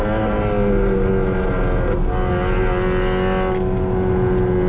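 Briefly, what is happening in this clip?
Car engine driven hard on a track lap, heard from inside the cabin.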